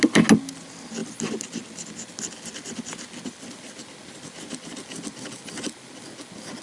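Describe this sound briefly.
Knife and fish being handled on a plastic cutting board while a flathead is skinned: scattered clicks and knocks.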